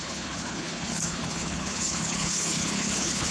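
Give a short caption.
Steady low hum of an engine running, growing a little louder toward the later part.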